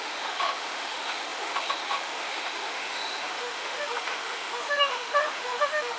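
Magpie geese honking faintly, a scatter of short calls that come more often near the end.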